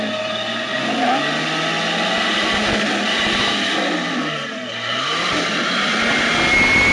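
Lifted Jeep Cherokee XJ's engine revving as it climbs a rock ledge, the revs dipping about four and a half seconds in and rising again near the end as a tyre spins and throws dirt.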